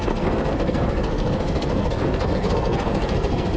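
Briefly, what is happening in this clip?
15-inch gauge steam locomotive River Mite and its train running along the line: a steady rumble of the engine and wheels on the rails.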